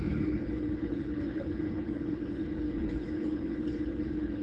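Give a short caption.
An engine running steadily at one unchanging speed, a constant hum over a low rumble.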